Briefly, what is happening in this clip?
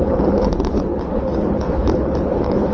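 Wind rushing over the microphone of a bicycle-mounted camera while riding, with a low steady rumble of tyres on the road and many small clicks and ticks.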